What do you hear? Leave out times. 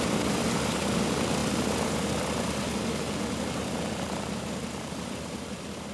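Lockheed L-1049G Super Constellation's Wright R-3350 turbo-compound radial engines running steadily, with propeller noise.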